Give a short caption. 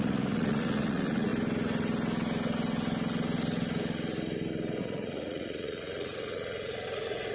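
Yanmar two-wheel hand tractor's single-cylinder diesel engine running steadily under load as it pulls a plough through a wet rice paddy.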